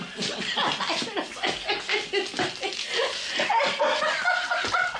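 A group of people laughing and chuckling.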